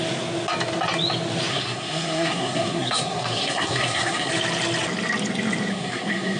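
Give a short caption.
Liquid sounds from cooking in a pan.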